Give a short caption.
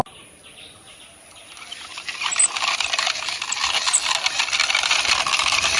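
Wheels of a small toy fire truck rolling as it is pushed by hand along a rough concrete ledge.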